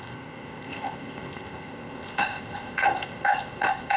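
Stainless steel cookware clinking: a pan knocked against the rim of a cooking pot about half a dozen times in the second half, each knock ringing briefly, as the pan is emptied into the pot.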